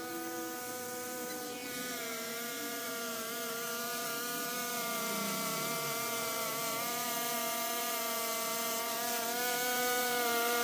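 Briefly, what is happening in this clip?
Two-stroke gas string trimmer running at a steady high speed as it cuts overgrown grass along a sidewalk edge, growing gradually louder as it comes closer.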